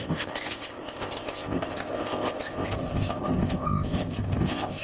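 Crawler bulldozer's diesel engine running as its steel tracks grind over loose rocks, with frequent clanks and crunches from the track links and stones as it packs down a stone fill.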